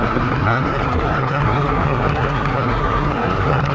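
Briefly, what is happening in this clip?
Syma X8C quadcopter's four motors and propellers buzzing steadily and loudly, heard close up from the drone's own onboard camera while it flies.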